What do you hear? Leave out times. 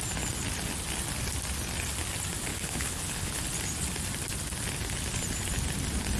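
Steady rain falling into a shallow puddle and onto a wet gravel path, a continuous patter with scattered sharper drips.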